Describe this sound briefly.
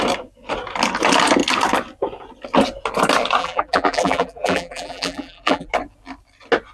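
Toy packaging and plastic parts handled by hand: irregular crinkling, crackling and clicking in bursts.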